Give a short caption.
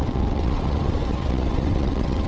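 2015 Kawasaki KLR 650's single-cylinder four-stroke engine running steadily as the bike cruises along, under a dense, steady low rumble.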